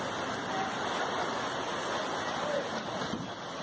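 Muddy floodwater rushing past in a fast, steady torrent.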